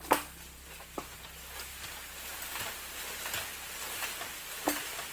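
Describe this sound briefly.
Bamboo being chopped with a blade.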